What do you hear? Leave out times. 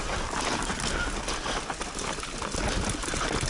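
Mountain bike descending a rough dirt singletrack: tyres rolling over the ground while the chain and frame rattle and knock irregularly over bumps, with wind rumbling on the microphone.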